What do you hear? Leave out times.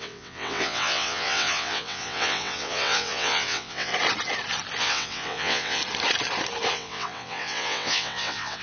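Wet gravel being scooped by hand out of a plastic toy dump truck's bed: a continuous crunching and rattling of small stones, mixed with splashing and sloshing of shallow water.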